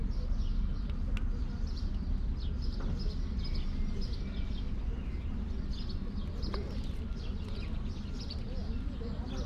Alt-Treptow, Berlin, Germany - walk, umbrella
park and working halls sonicscape, birds, bicycles, people small talks, sandy path
Deutschland, European Union, 26 May 2013